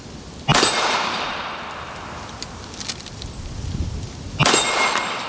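Two .380 ACP pistol shots about four seconds apart from a Smith & Wesson M&P Shield EZ firing steel-cased 94-grain full metal jacket rounds. Each is followed right away by the ringing clang of a steel dueling-tree plate being hit and swinging over.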